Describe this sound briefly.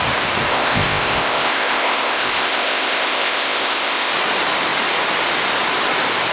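Steady rushing of a tall waterfall plunging down a rock face.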